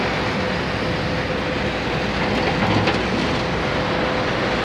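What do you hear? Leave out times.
Dense, steady din of city traffic and construction machinery around a skyscraper building site.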